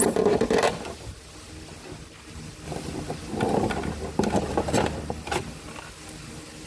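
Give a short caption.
Wooden matchsticks clicking and rustling as they are handled and pushed one by one into tightly bundled matches.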